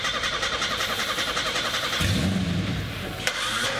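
Starter cranking the engine of an old Nissan R31 Skyline with a fast, even ticking. About two seconds in the engine catches briefly, its note rising and then falling away as it dies.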